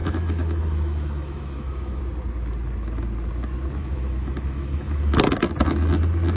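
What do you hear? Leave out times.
Arora scooter's engine running while riding in city traffic, with road and wind noise around it; its low hum rises and falls with speed.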